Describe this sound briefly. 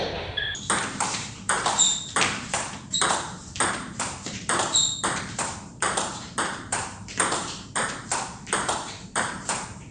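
Table tennis rally.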